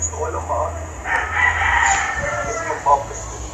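A long, drawn-out animal call lasting over a second, starting a little before halfway, with snatches of faint speech around it.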